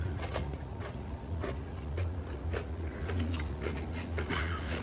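Scattered light clicks and taps of pretzel-and-Rolo sandwiches being pressed and handled on a metal baking pan, over a steady low hum.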